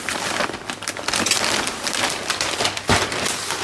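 Plastic bag crinkling as compost is shaken out of it into a nursery pot, with scattered crackles and ticks of falling compost and one thump about three seconds in.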